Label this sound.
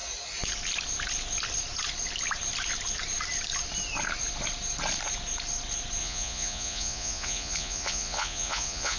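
giant anteater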